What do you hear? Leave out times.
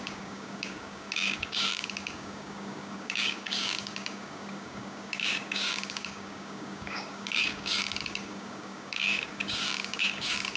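Hot glue gun trigger squeezed again and again.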